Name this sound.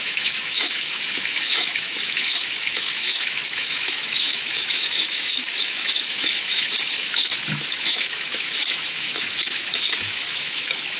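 hatchet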